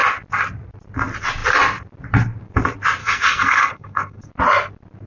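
A kitchen knife slicing raw tripe on a wooden cutting board: about ten short, irregular slicing and scraping strokes.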